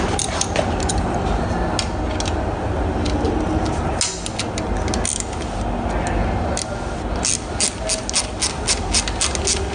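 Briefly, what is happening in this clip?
Ratcheting ring spanner tightening a nylock nut on a bolt.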